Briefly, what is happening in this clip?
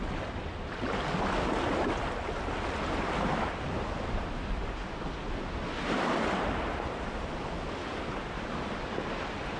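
Black Sea surf.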